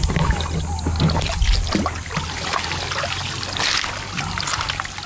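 Shallow river water sloshing and splashing in short, irregular splashes over a steady low rumble, as hands and bodies move in the water among rocks.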